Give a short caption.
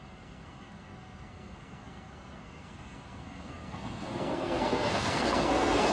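A train passing over a level crossing.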